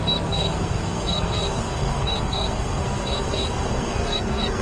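Drone remote controller beeping while the drone makes an automatic return-to-home landing: pairs of short high beeps, about one pair a second, over steady background noise.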